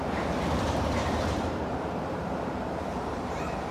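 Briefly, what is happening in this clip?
Class 33 diesel locomotive's Sulzer eight-cylinder engine running with a loud, steady rumble.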